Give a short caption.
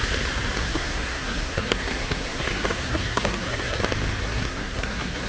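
Typhoon rain falling steadily, with many close drops ticking through the hiss.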